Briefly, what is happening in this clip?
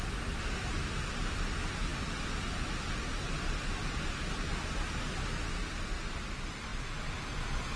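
Steady outdoor city ambience: a low rumble of distant traffic under an even hiss, with no distinct events.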